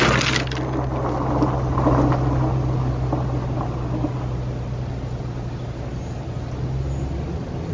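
A Ford-chassis motorhome's engine idling with a steady low hum. The hum drops away near the end.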